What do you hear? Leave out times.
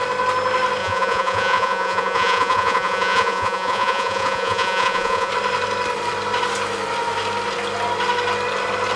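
Vertical slow masticating juicer running steadily, its motor and slow auger humming at a constant pitch as it crushes carrot pieces, with a few sharp cracks along the way.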